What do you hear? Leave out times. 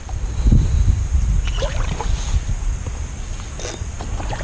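Water splashing in short irregular bursts as a hooked redfish thrashes at the surface close to a kayak, over a low steady rumble.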